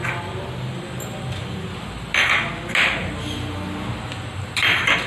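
Stainless steel bowls clinking as a small steel bowl of curd is handled against a large steel mixing bowl: two sharp ringing clinks about two and a half to three seconds in and two more about five seconds in.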